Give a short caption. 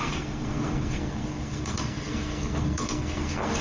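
A few faint, scattered clicks from a computer mouse and keyboard, some in quick pairs.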